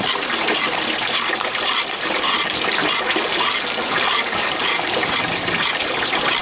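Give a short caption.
Water splashing and sloshing, with many small knocks.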